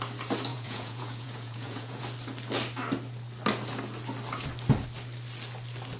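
Clear plastic bag rustling and crinkling as a printer is handled and worked out of it, with scattered handling knocks and one sharper thump a little before five seconds in.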